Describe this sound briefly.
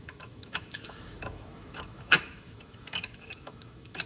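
Irregular light clicks and taps of hard parts as a piston with a new glide ring is fitted back onto its connecting rod inside a Hitachi air suspension compressor's cylinder housing.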